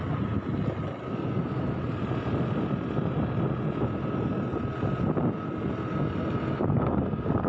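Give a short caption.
Automatic motor scooter running along at riding speed, its engine drone mixed with wind noise on the microphone and a steady high whine held throughout.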